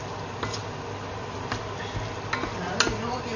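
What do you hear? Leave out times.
A wooden spatula stirring beef and carrots in an enamelled cast-iron casserole, scraping the pot and knocking against its side several times at irregular intervals. The stew sizzles steadily underneath.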